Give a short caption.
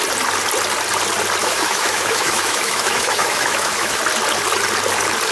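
Shallow creek running over and between rocks: a steady babble of water through a small riffle.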